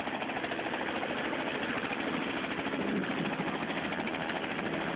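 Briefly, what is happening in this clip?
Small helicopter's engine and two-bladed main rotor running loudly and steadily on the ground.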